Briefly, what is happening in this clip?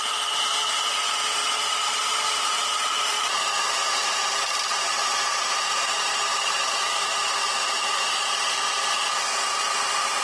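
Laguna wood lathe running steadily with a high motor whine.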